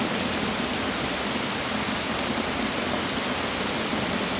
Paris.
Orage entendu depuis le 3eme étage d'un immeuble.Pluie qui tombe dans une petite rue.
Rain and thunderstorm heared from the 3rd floor window .
20 June 2011, 22:10